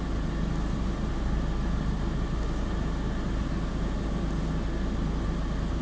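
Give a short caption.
Audi TT 1.8T turbocharged four-cylinder idling steadily, warming up to operating temperature with its cooling system freshly refilled after a radiator replacement.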